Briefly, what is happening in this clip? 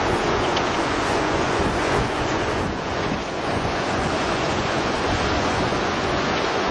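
Surf breaking on a pebble beach, with wind noise on the microphone.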